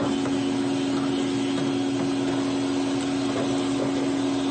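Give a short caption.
Wet/dry shop vacuum running steadily, with scattered clicks and knocks as it picks up dust and debris from a dryer's front panel.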